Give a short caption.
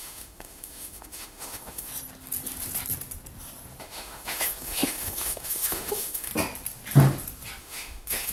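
Excited miniature pinscher whimpering and whining, mixed with scratchy clicks and scuffs as it moves about and is petted.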